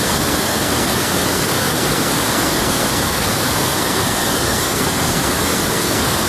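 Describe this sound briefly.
Nipli Falls, a broad, low seasonal waterfall, pouring over a wide rock ledge close by: a loud, steady rush of falling water.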